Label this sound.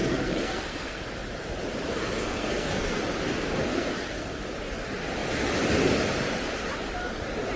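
sea waves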